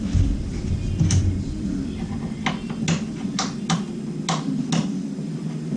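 Light switch flipped several times, a series of sharp clicks (about seven), as the newly hard-wired 120-volt LED counter lights are switched on to test the circuit.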